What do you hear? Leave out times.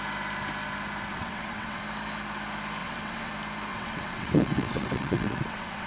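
Small engine of a trencher running steadily as the machine cuts a trench through turf.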